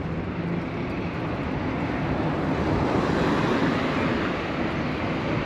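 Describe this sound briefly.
Street traffic heard from a moving bicycle.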